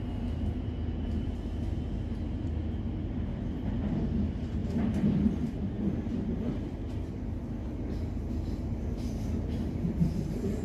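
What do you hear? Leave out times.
Suburban electric train running, heard from inside the carriage.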